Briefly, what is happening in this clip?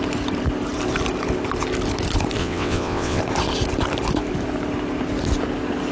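Young Jindo dogs chewing boiled pork, with scattered wet smacks and small clicks.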